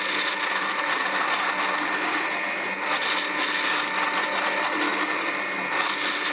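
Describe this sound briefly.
Bench drill press motor running as it bores holes through plywood.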